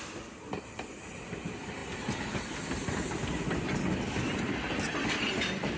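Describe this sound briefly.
A steam-hauled passenger train passing close by at track level: it builds up as it approaches.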